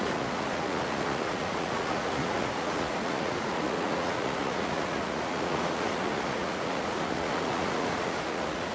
福興村, Ji'an Township - waterways
Streams of sound, Very Hot weather, Farmland irrigation waterways
Zoom H2n MS+XY
Ji-an Township, 花23鄉道, August 2014